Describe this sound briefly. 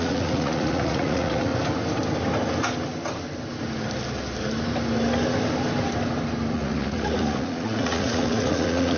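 New Holland D140 crawler dozer's diesel engine running under load as the dozer pushes over pine trees, its note sagging and recovering a few times. Wood cracks and snaps over the engine.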